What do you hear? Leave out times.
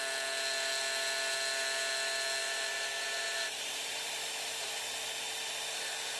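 Angle grinder with a 50-grit sanding disc running steadily while grinding back MDF crown moulding for a cope, its whine changing tone a few times.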